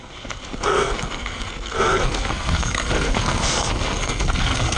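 Scott Spark full-suspension mountain bike descending a rocky dirt trail at speed: tyres crunching and clattering over loose stones, with the chain and frame rattling through rapid knocks and wind on the microphone. It is quieter for about the first second, then runs on as dense clatter.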